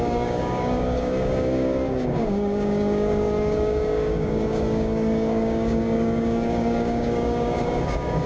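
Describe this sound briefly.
Honda Civic VTi EG6 rally car's 1.6-litre VTEC four-cylinder at full throttle, heard inside the cabin.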